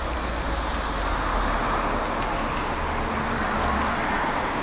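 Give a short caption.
Road traffic while cycling: motor vehicles pass several times, each swelling and fading away, over a steady low rumble of wind and tyre noise.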